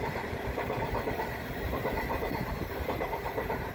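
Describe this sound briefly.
The Ghan passenger train's stainless-steel carriages rolling past over a rail bridge, the wheels clacking in a steady repeating rhythm as car after car goes by.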